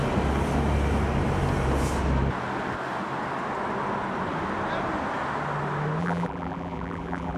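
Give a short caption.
City street traffic.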